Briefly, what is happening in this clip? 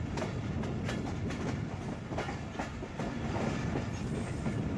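Running noise of a moving Sukkur Express passenger train, heard through an open coach door: a steady rumble of wheels on rails with frequent rapid clicks from the rail joints.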